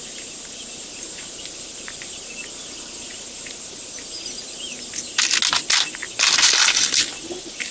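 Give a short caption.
Hard plastic LEGO Technic pieces clicking and clattering as they are pulled apart and handled, in three short spells.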